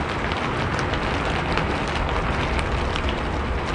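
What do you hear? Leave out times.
Steady rain falling: an even hiss with many scattered sharp ticks of single drops striking a surface.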